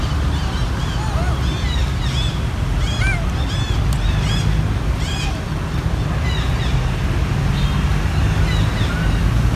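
Birds chirping: many short, arching calls, busiest between about one and a half and five and a half seconds in, over a low steady rumble.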